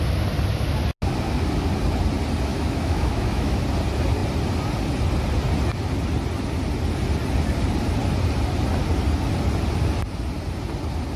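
Athirappilly Falls in heavy flow: a steady, dense rush of falling water with a deep low rumble. It cuts out for a split second about a second in.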